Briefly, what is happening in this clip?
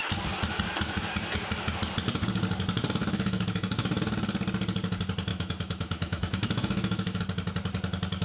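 1983 Yamaha Virago XV750's air-cooled V-twin engine running at a steady idle with an even, pulsing beat.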